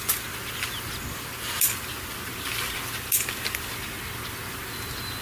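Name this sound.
leaf picking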